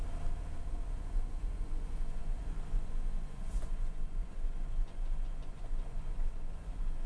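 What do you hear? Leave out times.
Mercedes-Benz Unimog engine running under way with a steady low drone, heard from inside the cab.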